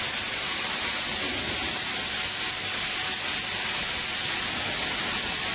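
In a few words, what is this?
noise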